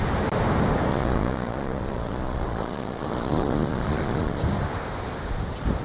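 Ocean surf breaking and washing up the beach, with wind buffeting the camera microphone as a rumble underneath.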